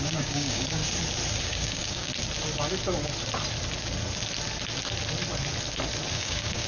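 Lamb sizzling and frying on a hot grill pan: a steady hiss broken by frequent sharp crackles and pops of spitting fat.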